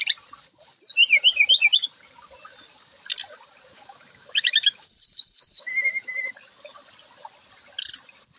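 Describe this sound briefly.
Brown-chested jungle flycatcher (sikatan rimba dada coklat) singing in short bursts of high, fast twittering and whistled sliding notes.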